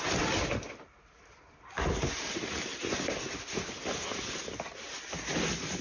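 A tracing light pad being unpacked: its cardboard box and plastic sleeve sliding and rustling as it is handled, with a sharp knock about one and a half seconds in.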